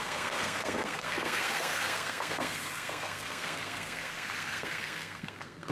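Dry semi-wholegrain long-grain rice pouring from a paper sack into a glass jar, a steady hiss of grains with some spilling onto the worktop. The pour dips near the end, then starts again.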